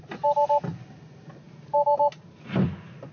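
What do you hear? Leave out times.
Tesla in-cabin warning chime.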